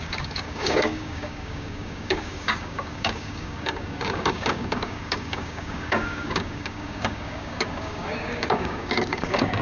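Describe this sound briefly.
Hard plastic parts of a hand push seeder being handled and fitted together, an orange plastic stand pressed onto the clear plastic seed box: irregular clicks and knocks.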